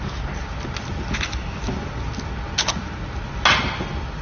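A spatula patting and scraping a chickpea loaf mixture down into a parchment-lined metal loaf pan, a few soft scrapes. About three and a half seconds in comes one sharp knock with a brief metallic ring, as the spatula or pan meets the steel counter.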